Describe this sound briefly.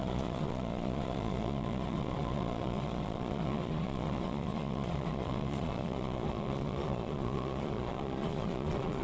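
Interior running noise of a Kawasaki Heavy Industries C151 metro train under way.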